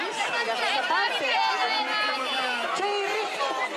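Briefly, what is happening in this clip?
Crowd chatter: many voices talking and calling out at once, high-pitched voices among them, with no single voice standing out.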